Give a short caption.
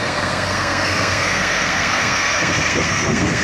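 Diesel engines of heavily loaded sugarcane trucks working under load as they pass close by, a steady loud drone with a low engine hum.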